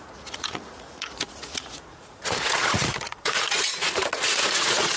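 Rubbish in a car footwell being rummaged through: paper fast-food bags and a plastic bottle rustling and crinkling. A few separate clicks and knocks come first, then dense crinkling from about two seconds in.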